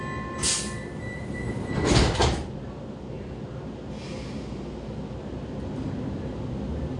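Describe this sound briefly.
Vienna U-Bahn train at a station: a brief warning tone.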